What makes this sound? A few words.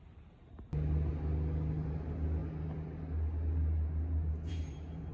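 bus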